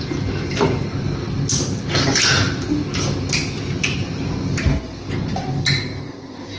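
Close-up eating sounds from hand-eating fufu and vegetable soup: irregular wet clicks and smacks of chewing and of fingers working the food, several to the second at times, with pauses between.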